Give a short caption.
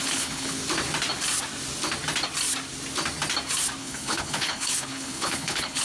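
Aluminium foil container press with a two-cavity smooth-wall mould stamping containers from foil strip. It gives a fast, even rhythm of metallic clacks over a steady machine hum.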